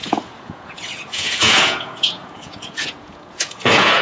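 Steel middle section of a Weber Smokey Mountain 22-inch smoker being lifted and lowered onto its charcoal bowl: metal scraping and rattling in two short rushes, the louder about one and a half seconds in and another near the end, with a few light knocks between.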